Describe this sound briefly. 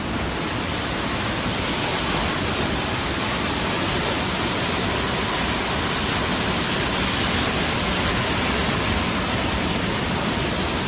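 Steady rush of ocean surf breaking and washing over the rocks.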